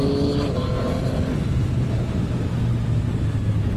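Yamaha MT-09's 890 cc three-cylinder engine under way, its pitch stepping up sharply just under a second in as the Y-AMT automated gearbox drops a gear on the paddle. The engine note then fades, leaving a steady rush.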